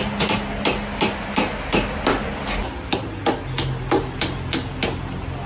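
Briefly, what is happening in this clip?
A large metal cooking-oil tin being cut open, a cleaver hammering a knife blade through the tin's lid.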